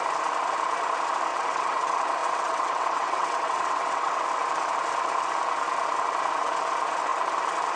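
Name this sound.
milling machine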